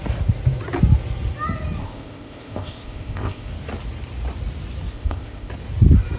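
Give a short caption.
Scattered knocks and handling noises over a low rumble.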